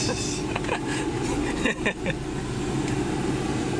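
Engine and road noise of a van heard from inside the cabin while driving: a steady low rumble, with brief snatches of voice over it.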